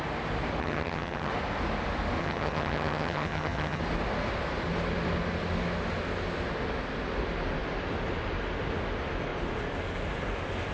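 Lionel O gauge model trains running on the three-rail layout: a steady rumble and whir of wheels and motors with a low hum, with no sudden changes.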